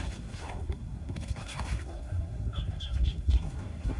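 Small splashes and clicks of wading and handling shells in shallow water over a steady low rumble. About three seconds in, a bird gives a quick run of four short chirps.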